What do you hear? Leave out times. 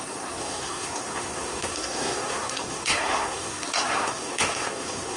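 A spoon stirring thick semolina kesari in a pan, knocking against the pan several times at uneven intervals, over a low steady hiss from the cooking mixture.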